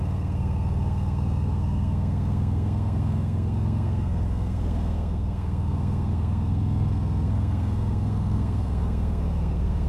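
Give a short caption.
Harley-Davidson Road Glide's V-twin engine running steadily while riding, with a low, even exhaust note and wind and road noise over it.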